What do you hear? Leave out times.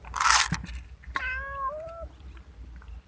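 Dry cat kibble pouring from a canister and rattling into a plastic bowl in a short burst.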